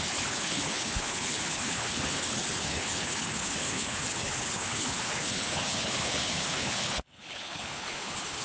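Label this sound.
waterfall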